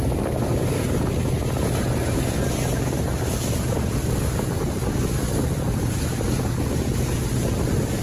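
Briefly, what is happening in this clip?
Motorboat engine running steadily at speed, a strong low drone, with wind buffeting the microphone and water rushing along the hull.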